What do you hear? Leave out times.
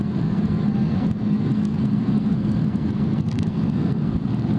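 Porsche Cayman GT4's flat-six under full-throttle acceleration.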